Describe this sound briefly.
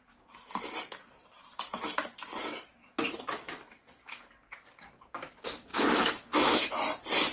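Close-up eating sounds: a sip of soybean-paste soup and a few small mouth noises.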